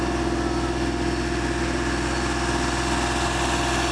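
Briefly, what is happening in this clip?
Construction machinery engine running steadily at a constant speed, an even drone that holds the same pitch.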